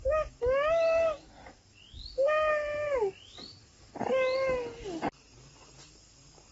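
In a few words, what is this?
child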